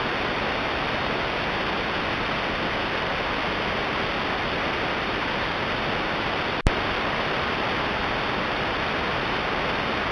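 Steady hiss from a trail camera's built-in microphone, with a faint high-pitched tone in it. About six and a half seconds in there is a sharp click where one recording ends and the next begins, after which the hiss is louder and settles back down over a couple of seconds.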